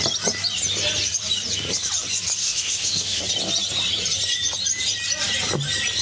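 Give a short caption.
Dense, continuous chatter of many caged birds: high chirps and squeals overlapping without pause.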